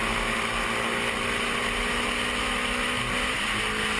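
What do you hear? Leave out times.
Stock 1972 Honda CB350 parallel-twin engine running hard at racing speed, its pitch climbing and dropping with throttle and gear changes, under a heavy steady rush of wind on a helmet-mounted microphone. The engine will not rev past about 8,500 rpm and falters under full throttle near 8,000 rpm, which the rider suspects is a cam or timing fault.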